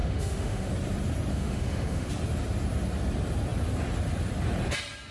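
Steady hiss of a gravity-feed compressed-air paint spray gun over a low, continuous drone of workshop machinery. The sound dips briefly near the end.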